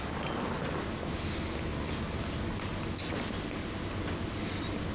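A bite into a soft, crumbly brownie about a third of half a second in, then quiet chewing with small mouth clicks over a steady low room hum.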